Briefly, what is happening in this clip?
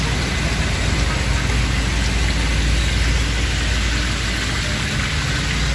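Steady low rumble and road noise of a moving motor vehicle.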